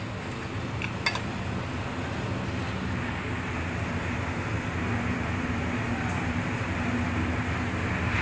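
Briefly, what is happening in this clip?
A steady low mechanical hum.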